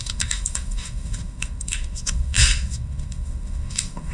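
Fingers handling a plastic car key fob and seating a CR2032 coin-cell battery in it: a scatter of small clicks and taps, with one louder click about two and a half seconds in.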